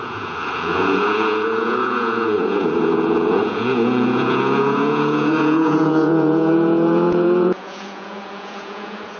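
Citroen C2 rally car's engine approaching hard under power: the note climbs, drops briefly about two to three seconds in, then rises steadily as it accelerates past. It cuts off abruptly about seven and a half seconds in, leaving a quieter hiss.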